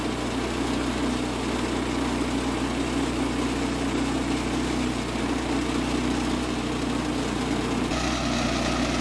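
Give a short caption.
Woodland Mills HM130MAX portable bandsaw mill running steadily under power, its gasoline engine driving the band blade through a spruce log.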